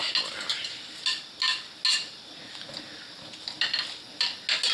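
Steel ladle clinking and scraping against an aluminium kadai as sliced onions are stirred in a little oil: a run of sharp metal clinks, a pause of about a second around the middle, then more clinks.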